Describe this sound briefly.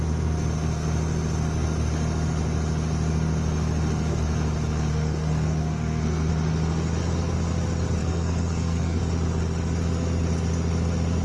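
Oliver 1855's six-cylinder turbo diesel engine running steadily under load while pulling a four-bottom moldboard plow through sod.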